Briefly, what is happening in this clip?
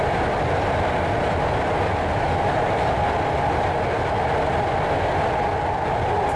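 BART Fleet of the Future train running at speed, heard from inside the passenger car: a loud, steady rumble of wheels on rail with a constant whine over it.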